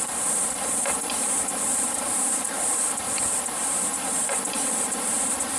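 Dusk chorus of insects: a high, steady trilling that pulses a couple of times a second, with a few short sharp clicks over it, the clearest about a second in and again about four and a half seconds in.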